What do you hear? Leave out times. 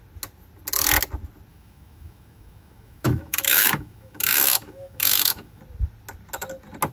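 Ratchet handle with a 10 mm socket clicking in several short bursts, with pauses between, as the nut on a car battery's negative terminal clamp is undone.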